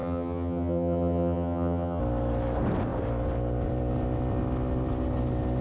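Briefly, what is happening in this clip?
Yamaha Aerox scooter's single-cylinder engine, enlarged to 195cc, running steadily while riding. Its pitch falls and rises again several times as the throttle is eased and reopened.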